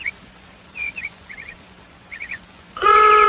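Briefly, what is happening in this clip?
A vehicle horn honks.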